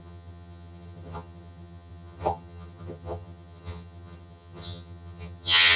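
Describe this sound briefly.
A few faint ticks of the manifold gauge valve and hose fittings being handled.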